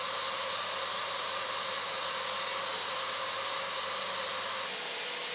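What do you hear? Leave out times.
HEPA-filtered vacuum running steadily, drawing air through a narrow hose held against the paper to pick up brushed-off mould and contain the spores.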